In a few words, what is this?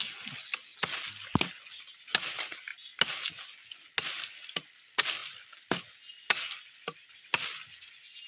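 footsteps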